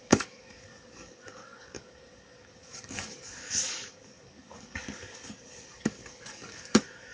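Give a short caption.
Handling noise from a phone held close: a few sharp taps and clicks.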